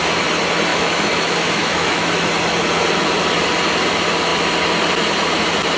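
Steady cockpit noise of a Czech Sport Aircraft SportCruiser light sport aircraft in flight: engine and airflow as an even hiss with a faint steady hum.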